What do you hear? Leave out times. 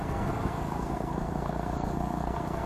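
Motorcycle engine running steadily while riding along a rough dirt track, heard from the rider's own seat.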